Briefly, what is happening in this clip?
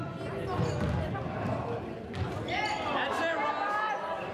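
A basketball bouncing on a hardwood gym floor during play, many short thuds, with spectators' voices calling out and the sound echoing around the gym.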